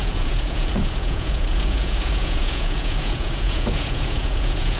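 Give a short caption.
Car driving on a wet road in rain.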